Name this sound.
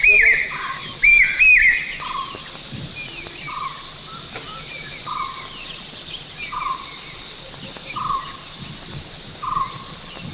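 whistle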